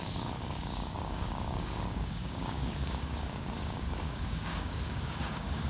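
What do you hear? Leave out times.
Kitten purring, a low steady rumble, while being rubbed and played with.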